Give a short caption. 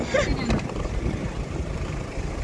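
Steady low rumble of road and engine noise inside a moving vehicle's cabin.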